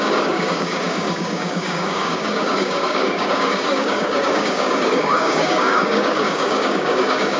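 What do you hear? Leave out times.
Steady murmur of a large indoor hall: indistinct crowd voices and room noise, with no distinct events.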